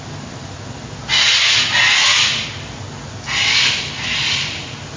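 Four short breathy puffs of air in two pairs, the second pair softer, from a person blowing out.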